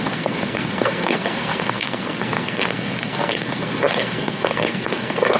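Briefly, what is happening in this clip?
Close-miked chewing and mouth sounds of eating chocolate roll cake: soft, wet smacks and irregular small clicks, with no talking.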